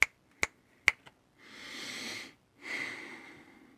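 Three sharp clicks in the first second or so, then two breaths close to the microphone, each lasting about a second.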